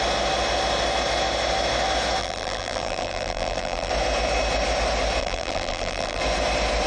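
Class 57 diesel locomotive's EMD V12 two-stroke engine running: a steady rumble with a high whine over it, throbbing a little harder from about halfway through.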